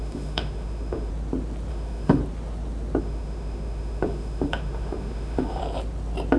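Metal fork cutting into a soft matcha sponge roll cake and tapping against a ceramic plate: light, irregular clicks, with a brief soft rustle of the cake about five and a half seconds in.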